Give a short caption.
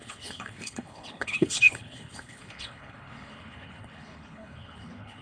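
Handling sounds of momo-making on a wooden board: a wooden rolling pin clicking and knocking against the board.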